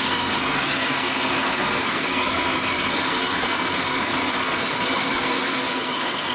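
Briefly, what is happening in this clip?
Engine-driven portable band sawmill cutting lengthwise through a very large log, the engine running steadily under load and the blade sawing continuously through the wood.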